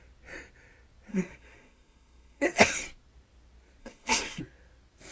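A person sneezing: three short breaths build up to a loud sneeze about two and a half seconds in, and a second sneeze follows about a second and a half later, then a short breath out.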